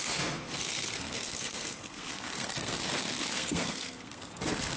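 Plastic packaging bags being handled and crinkling in irregular bursts of rustle, with a brief sharp knock about two-thirds of the way through.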